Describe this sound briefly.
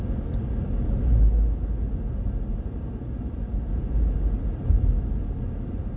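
Steady low rumble of a car driving along a paved road, heard from inside the cabin: engine and road noise.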